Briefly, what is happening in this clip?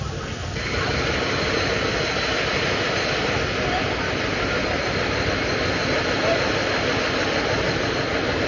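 City street ambience: a dense crowd of pedestrians chattering under a steady rumble of road traffic.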